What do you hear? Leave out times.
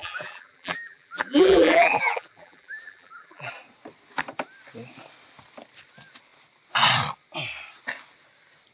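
Crickets chirping steadily.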